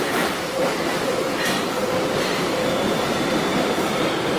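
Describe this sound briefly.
Metro train running through a tunnel, heard from inside the carriage: a loud, steady rumble and rattle of the wheels on the track.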